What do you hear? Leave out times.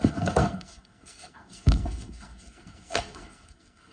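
Hands handling a DJI Remote Controller 2 and its box: rubbing and rustling with a few sharp knocks.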